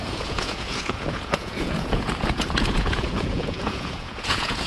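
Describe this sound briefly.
Mountain bike being ridden along a muddy trail: continuous noise of tyres rolling over dirt and through wet mud, with frequent small rattles and knocks from the bike over rough ground.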